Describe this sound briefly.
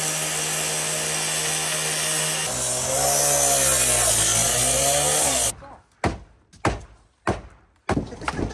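Petrol-powered cut-off saw running at high speed, its abrasive wheel cutting through the car's sheet-metal roof, the engine pitch dipping and rising with the load across several cuts.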